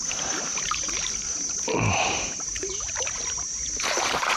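A small boat being paddled along a river: paddle strokes and water sloshing, with a louder stroke about two seconds in and a run of splashes and knocks near the end.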